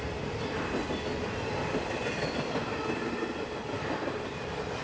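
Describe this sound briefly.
Intermodal freight cars, trailers on flatcars and double-stack well cars, rolling past: a steady rumble of steel wheels on rail, clicking over the joints, with high ringing tones coming and going.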